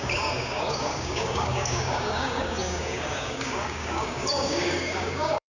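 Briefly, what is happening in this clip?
Echoing gym ambience of players' and spectators' voices, with a basketball bouncing on the hardwood court and a few short, high-pitched squeaks.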